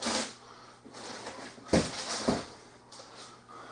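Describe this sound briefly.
Scattered clicks, knocks and small clinks of parts being handled while an electric pressure washer is assembled, over a steady low hum.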